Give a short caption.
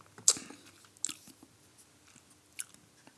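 A person slurping hot tea from a small cup to taste it.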